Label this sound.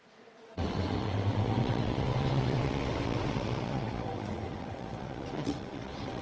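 vehicle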